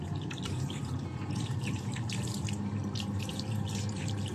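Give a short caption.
Tap water running steadily into a sink and splashing over a kitten's wet fur as it is rinsed by hand, with short spattering splashes throughout.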